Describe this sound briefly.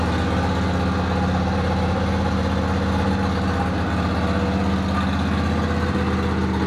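V-twin engine of a John Deere L130 racing-mower conversion idling steadily through its stainless steel exhaust.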